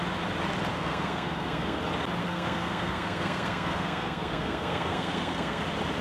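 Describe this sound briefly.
Fire engine driving slowly away, its engine running with a steady low hum, while it lays large-diameter supply hose from its rear hose bed.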